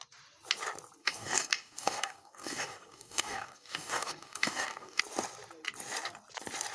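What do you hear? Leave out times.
A hand tossing chickpeas and chopped vegetables in a steel bowl.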